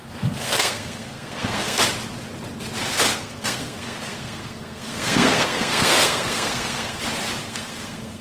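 Heaps of thin plastic bags rustling and crinkling in short swishes, about one a second, as a dancer stirs through them, with a longer, louder crinkling stretch about five and a half seconds in.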